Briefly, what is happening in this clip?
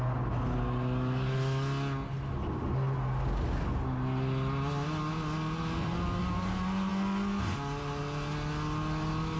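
Mercedes-AMG CLA 45 race car's turbocharged four-cylinder engine heard from inside the cabin at racing speed.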